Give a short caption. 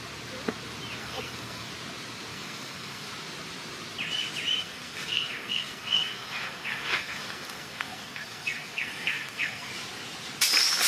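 Birds chirping in the forest.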